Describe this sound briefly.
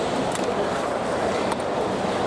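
Heavy downpour of large raindrops, a dense steady rush of rain.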